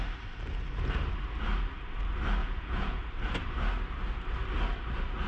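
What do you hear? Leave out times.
Truck diesel engine running with a steady rumble and clatter.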